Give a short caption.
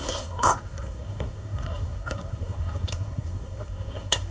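Close-miked chewing and biting of a person eating rice and curry by hand, with many sharp wet mouth clicks and smacks over a low steady hum.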